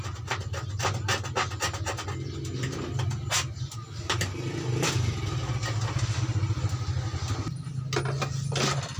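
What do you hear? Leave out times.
Hand tools and wire being handled over a metal TV backlight panel.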